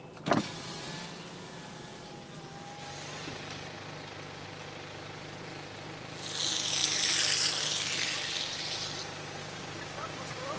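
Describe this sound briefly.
Car cabin noise while driving on a wet road: a steady low drone.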